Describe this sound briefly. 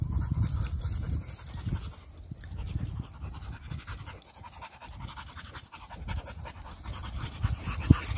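Rottweilers panting close by while they sniff and dig at a dirt mound.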